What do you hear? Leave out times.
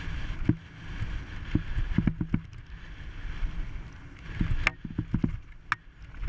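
Wind buffeting a helmet-mounted camera's microphone as a mountain bike descends a dry dirt singletrack, with the tyres rolling over the dirt and the bike knocking and rattling over bumps.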